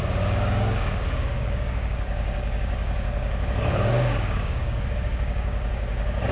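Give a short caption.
Harley-Davidson Low Rider ST's Milwaukee-Eight 117 V-twin on its stock exhaust, just started and idling.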